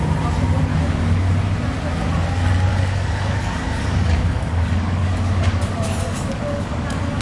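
Steady low rumble of road traffic and engines, with voices in the background.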